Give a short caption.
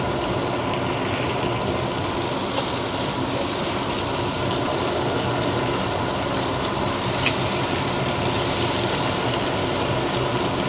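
Bone-in steaks searing in hot oil in a pan.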